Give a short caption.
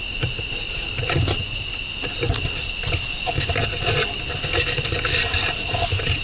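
Steady trilling of night insects, with scattered irregular clicks and rustles close by.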